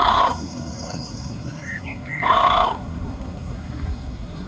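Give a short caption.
Birds calling.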